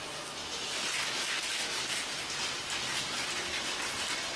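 Thin plastic bag crinkling in the hands as it is opened and handled, a few short crackly rustles, the longest about one and a half seconds in, over a faint steady background.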